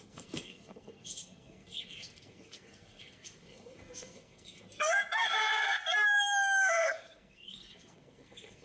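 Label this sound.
rooster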